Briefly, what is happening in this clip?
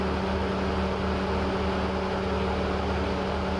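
Ship's engine machinery running with a steady hum, several fixed tones over an even mechanical noise, unchanging throughout.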